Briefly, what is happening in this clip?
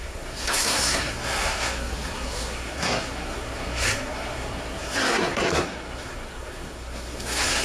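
Scattered knocks, clunks and short scraping slides of a GM 4T45E automatic transmission's aluminium case being turned and handled on a workbench while its oil pan is unbolted and lifted off.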